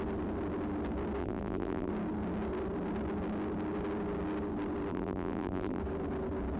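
Wind buffeting the microphone of a bicycle-mounted camera during riding: a loud, steady rumble with a low drone running through it.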